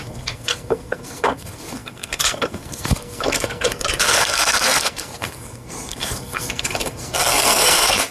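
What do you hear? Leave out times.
Scattered metal clicks, knocks and scrapes as a hydraulic bottle jack is handled and set into the steel base frame of a Pitbull motorcycle lift.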